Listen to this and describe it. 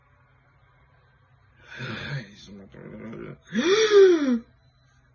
Sound effects > Human sounds and actions
Gasp/Breath of air
Gasps made by me for a college project.